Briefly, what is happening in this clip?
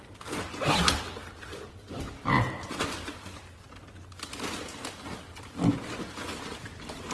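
A small white pet scrabbling and rustling inside a cardboard gift box in many short, irregular bursts, with brief animal noises among the rustling.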